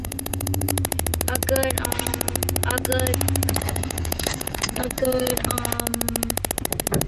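Inside a car: a fast, even crackle runs over a low cabin rumble and faint voices. The rumble fades out about four seconds in.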